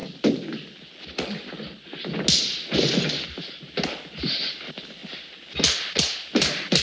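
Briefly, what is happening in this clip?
Two men scuffling: a string of thuds and knocks with grunts.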